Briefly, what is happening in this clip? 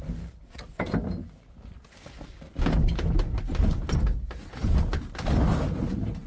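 Footsteps trudging through deep snow.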